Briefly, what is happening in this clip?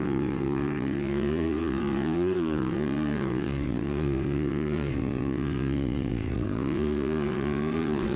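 Snowbike engine (a dirt bike on a Timbersled track kit) revving up and down over and over as it is throttled through tight trees in deep snow.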